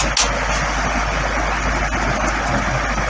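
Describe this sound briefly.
Steady rushing background noise.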